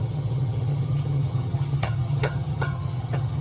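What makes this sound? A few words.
spoon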